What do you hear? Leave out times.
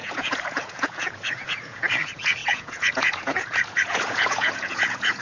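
Mallard ducks quacking in a dense run of rapid calls.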